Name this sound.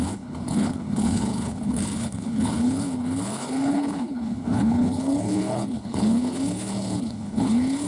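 jeep engine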